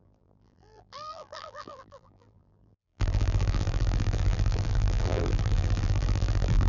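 Machine gun firing a long continuous burst of rapid automatic fire, starting suddenly about two and a half seconds in and very loud.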